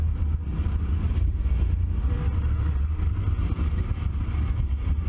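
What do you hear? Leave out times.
Toro 44-inch-cut lap-bar riding mower, 12 years old, running steadily under way, heard close up from on board.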